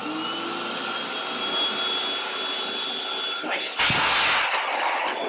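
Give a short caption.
PetNF force dog dryer's blower motor switched on at its lowest speed without heat, spinning up with a rising whine over a steady rush of air.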